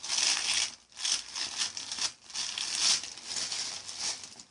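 Clear disposable plastic gloves crinkling irregularly as small hands squeeze and roll chocolate cookie dough, loudest a little after three seconds.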